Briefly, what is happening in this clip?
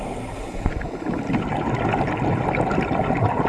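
Scuba regulator breathing underwater.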